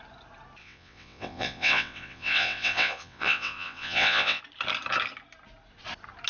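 Milk pouring into a glass mason jar, then a straw stirring iced coffee, with ice cubes clinking rapidly against the glass, about three clinks a second, and one last clink near the end.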